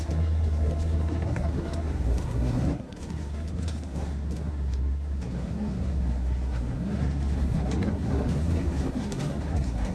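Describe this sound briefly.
Off-road 4x4's engine heard from inside the cab while driving a snowy, rough lane.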